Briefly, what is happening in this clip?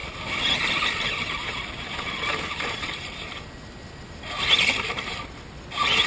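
Radio-controlled rock crawler's electric motor and gear train whining as it climbs a rock crack.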